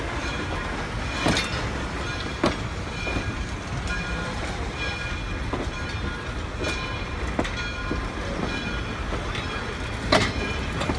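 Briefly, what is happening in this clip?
Heavyweight steel passenger coaches rolling past, with a steady rumble of wheels on rail, irregular sharp clicks and knocks, and a faint high squeal that comes and goes.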